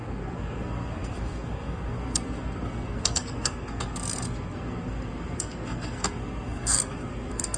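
Ratcheting wrench clicking in short, irregular runs as the top-mount nut on a car's rear strut is tightened, starting about two seconds in.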